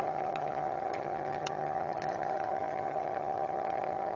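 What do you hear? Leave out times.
G-scale model train passing.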